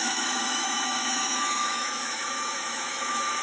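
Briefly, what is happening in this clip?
Grain mill with metal grinding discs running steadily as it mills coarse cracked maize into fine meal.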